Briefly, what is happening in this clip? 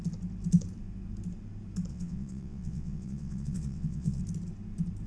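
Typing on a computer keyboard: irregular, quick keystrokes as code is entered.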